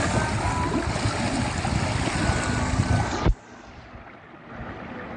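Steady rushing noise of wind and sea water on an open fishing boat's deck, ending in a sharp click about three and a half seconds in, after which it is much quieter.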